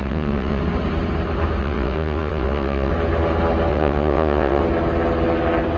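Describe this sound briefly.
UH-60 Black Hawk helicopter with its twin turboshaft engines, flying low overhead with a water bucket slung beneath it. The rotors give a steady, heavy throb, and its pitch drifts up and down as the helicopter moves.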